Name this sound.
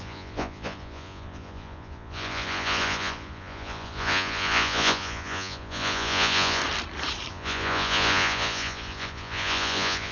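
vehicle cover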